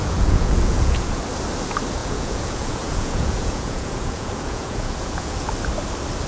afsluitdijk: mole - the city, the country & me: mole
coot, traffic noise of the motorway in the background
the city, the country & me: july 7, 2001
Breezanddijk, The Netherlands, 6 July 2011